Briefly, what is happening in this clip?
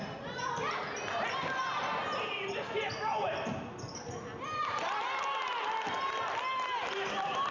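Live basketball play on a hardwood gym court: the ball bouncing and sneakers squeaking in short rising-and-falling squeals, with indistinct voices echoing in the large hall.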